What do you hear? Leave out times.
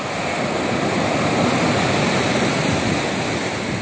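Sea waves breaking on a sandy beach.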